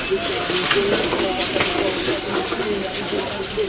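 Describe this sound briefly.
Indistinct, distant voices of other shoppers over steady background noise, with scattered light knocks.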